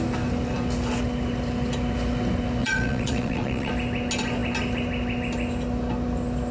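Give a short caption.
Steel hinge and plate clinking and ringing against a steel welding table as they are set in place for welding.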